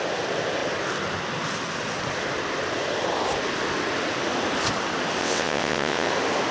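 Fast-flowing river rushing over rocks in shallow rapids, a steady rush of water.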